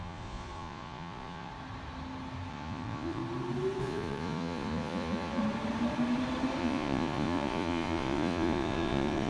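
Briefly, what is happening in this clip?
Stockholm metro train of the older blue Cx stock pulling out of an underground station. Its traction motors give a whine that rises steadily in pitch as it accelerates, over a growing rumble of wheels on rail as the cars pass.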